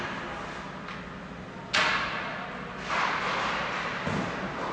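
Ice hockey play: a sharp bang against the rink boards about two seconds in, echoing through the arena, then a rise in the rush of play and a duller knock a little after four seconds.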